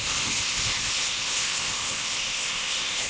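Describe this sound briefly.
A frying pan over a campfire sizzling steadily as thick coconut milk is spooned onto frying tomatoes and chili.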